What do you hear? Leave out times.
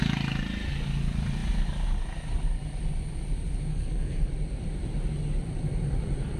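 Car engine and road noise heard from inside the cabin while driving: a steady low drone.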